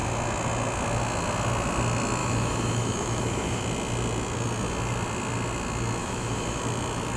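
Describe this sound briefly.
Window air conditioner running: the steady rush of its fan with a low, even hum from the compressor underneath.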